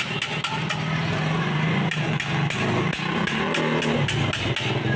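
Hand hammer tapping a fitting on a kick scooter's aluminium frame: repeated sharp metallic knocks, about two or three a second, at an uneven pace.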